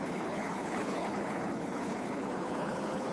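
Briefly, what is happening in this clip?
Steady road and tyre noise inside a car's cabin while driving at highway speed.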